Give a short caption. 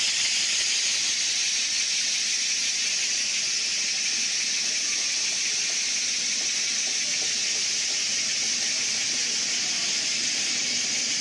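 Steel wire drawing machine running, drawing bright wire.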